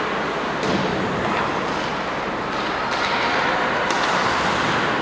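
Ice hockey game play in an indoor rink: a steady arena din with four sharp knocks spread through it.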